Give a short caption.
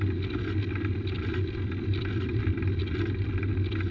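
Steady rushing noise of a road bike being ridden at speed: wind buffeting a handlebar-mounted camera's microphone over the tyres' rumble on the road, with a few brief dips.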